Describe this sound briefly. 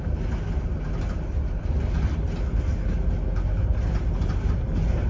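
Cabin noise inside a double-decker bus, heard from the upper deck: a steady low rumble from the engine and running gear.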